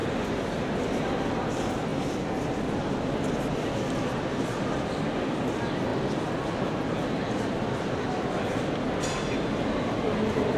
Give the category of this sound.
Soundscapes > Indoors